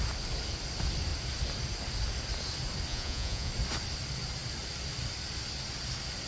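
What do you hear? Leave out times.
Insects in the surrounding woods keeping up a steady, high, unbroken chorus, over a low rumble on the microphone and a few faint rustles.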